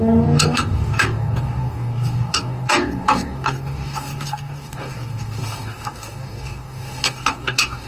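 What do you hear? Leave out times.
Irregular sharp metallic clinks and clicks of steel nuts and washers being handled and fitted onto the clamping studs of a lathe face plate.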